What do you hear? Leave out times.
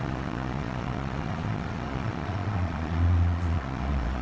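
Cabin sound of an MTR Metro-Cammell electric multiple unit slowing into a station: a steady running rumble, with a traction whine that falls steadily in pitch as the train brakes.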